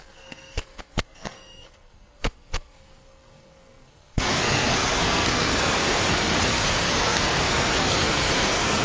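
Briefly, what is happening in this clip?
Loud, steady static hiss from an FPV drone's analog video link.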